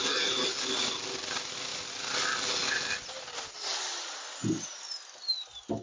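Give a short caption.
Electric angle grinder with a cutting disc notching a steel section, grinding with a steady high whine.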